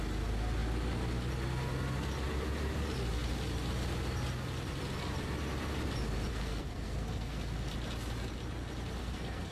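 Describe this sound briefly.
Cummins LT10 straight-six diesel of a 1993 Leyland Olympian double-decker bus, heard from inside the lower deck: a steady engine note.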